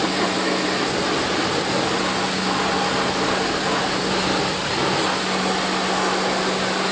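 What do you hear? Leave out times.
Pressure washer blasting a steady jet of water onto a mud-caked car body, a continuous hiss and spatter of spray, over the steady hum of the washer's pump motor.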